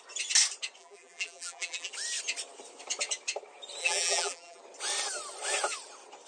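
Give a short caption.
Cordless drill running in several short bursts, whining up and down with each squeeze of the trigger as it drives screws through the plywood cabinet side into the partitions.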